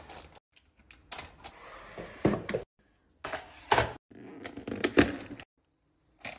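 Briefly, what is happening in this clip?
Plastic-wrapped snack packets crinkling and tapping against clear plastic bins as they are set in one by one, with many sharp clicks and rustles in short irregular bursts and brief silences between them.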